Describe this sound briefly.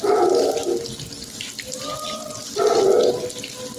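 Dogs barking and howling at intervals, in short calls that bend in pitch, over a steady hiss of running water.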